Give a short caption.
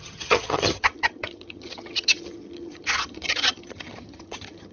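Plastic cling film being pulled, torn and crinkled as it is stretched over a plastic bowl and pressed down around its rim.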